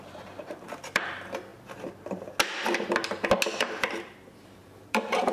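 Plastic clicks, knocks and rattling as twist-lock bulb sockets are turned counterclockwise out of a 2004 Chrysler Pacifica's plastic tail light housing. The sounds ease off briefly about four seconds in, then the clatter resumes near the end.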